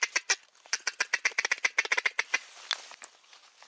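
A rapid run of short, sharp duck calls, about six a second, that thins out and stops after a couple of seconds with one more call a moment later.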